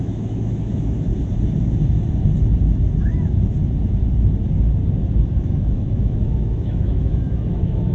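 Cabin rumble inside a Boeing 777-300ER taxiing: a steady low drone of its GE90 engines at taxi power, mixed with the wheels rolling over the taxiway concrete, swelling slightly in the middle.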